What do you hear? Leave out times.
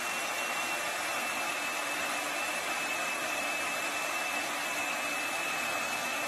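Electric jigsaw cutting into a steel bar clamped in a vise.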